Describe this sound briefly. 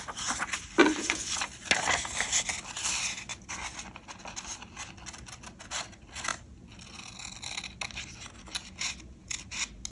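Sheet of paper rustling as it is handled.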